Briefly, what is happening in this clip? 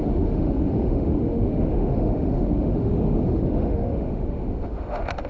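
Airflow buffeting the camera microphone on a hang glider in flight.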